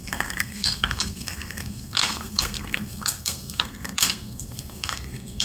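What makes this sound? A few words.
slate pencils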